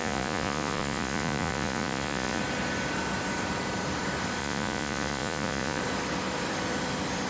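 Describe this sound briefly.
Automatic horizontal hydraulic baler running, a steady machine hum with several held tones from its motor and hydraulic pump.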